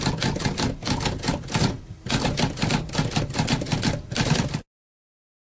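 Typewriter keys clacking in a rapid run, with a short break about halfway through; the typing stops abruptly about four and a half seconds in.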